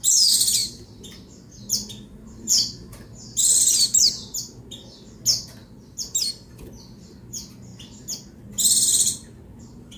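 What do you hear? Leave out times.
Female white-eye (pleci) calling.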